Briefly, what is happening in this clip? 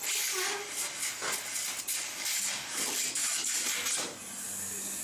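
Surgical suction tip drawing blood out of the bleeding skull wound.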